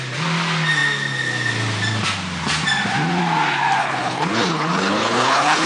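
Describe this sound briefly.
Subaru Impreza rally car's engine revving hard as it approaches and passes at speed.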